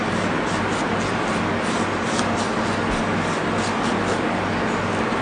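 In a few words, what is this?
nail file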